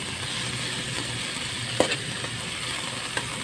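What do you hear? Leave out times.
Chopped chicken breast frying in olive oil in a metal wok: a steady sizzle that slowly eases.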